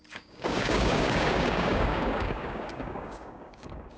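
A thunderclap: a sudden loud crack with a deep rumble that rolls off over a few seconds, followed by a few sharp cracks near the end.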